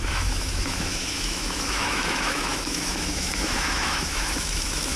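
Garden hose spray nozzle running, water showering steadily onto a plastic tub of live crawdads being rinsed clean, over a low steady rumble.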